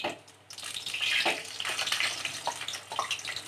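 Hot oil sizzling and crackling around a besan-batter-coated bread slice frying in a kadhai, with the slice just turned with a slotted spoon to fry its second side. The sizzling grows louder about half a second in.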